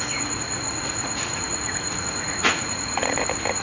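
Crickets chirring steadily at night, with one sharp click a little past halfway through.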